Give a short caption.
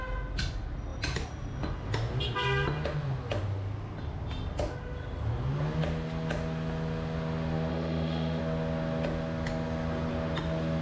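A butcher's cleaver repeatedly chopping beef on a wooden log block, with many sharp chops throughout.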